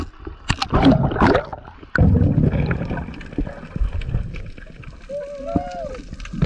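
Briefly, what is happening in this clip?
Water gurgling and sloshing around an action camera as it moves at and under the surface.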